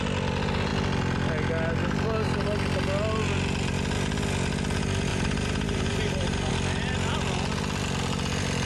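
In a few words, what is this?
RC engine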